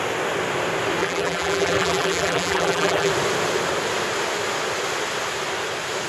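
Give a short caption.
Ocean surf breaking and washing up a sandy beach: a steady rush of water that swells and eases as each wave comes in.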